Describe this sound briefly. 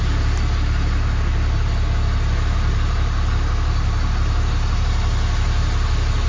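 Steady low rumble of outdoor city background noise, unchanging throughout, with a few faint tiny ticks.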